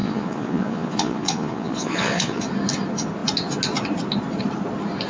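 Small screwdriver clicking and ticking against the metal parts of a T-800 model kit while a tiny screw is driven in. The clicks are faint and irregular, gather from about half a second in, and the sharpest comes midway.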